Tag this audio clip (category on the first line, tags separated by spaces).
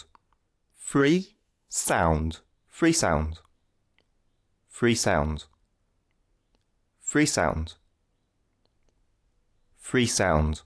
Speech > Solo speech
English France male multi-take freesound20 20s Rode